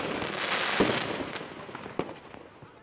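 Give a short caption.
Heron Cake 14-3 firework battery firing its shots.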